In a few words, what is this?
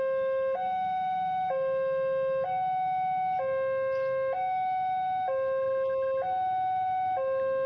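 level crossing alarm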